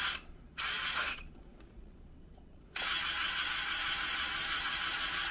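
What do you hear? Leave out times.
Cordless driver running in bursts as it drives the long screws that fasten the wheel weight and centre hub into an RC crawler wheel. There are four runs.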